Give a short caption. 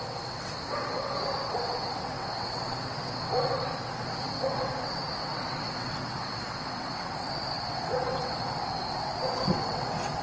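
Crickets chirping in a steady, pulsing high trill, with a few sharp clicks and knocks scattered through it.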